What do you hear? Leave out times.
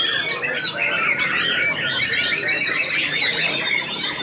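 Several white-rumped shamas singing at once in a dense tangle of fast, varied whistles, rapid repeated trills and harsh notes.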